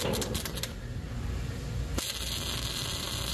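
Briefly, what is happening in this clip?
Arc welding.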